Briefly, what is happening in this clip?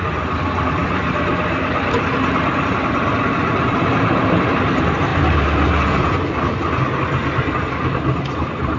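Sharp metal clinks and knocks as a screwdriver works against the metal housing of a Globe electric hand planer being taken apart for a bearing change.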